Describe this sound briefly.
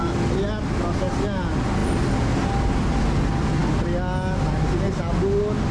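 Automatic car wash running: a loud, steady rush of water spray and machinery, with faint voices in the background.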